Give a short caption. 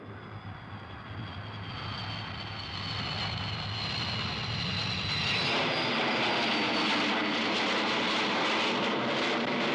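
Jet fighter engines running as the aircraft pass: a high whine slowly falls in pitch.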